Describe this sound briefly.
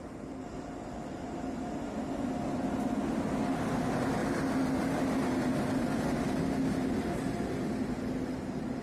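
Pushpak Express passenger train pulling into the station behind an Indian Railways WAP-7 electric locomotive.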